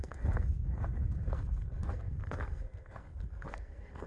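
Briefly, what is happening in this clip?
Footsteps of a hiker walking steadily on a dirt and rocky mountain trail, under a low rumble that swells at times.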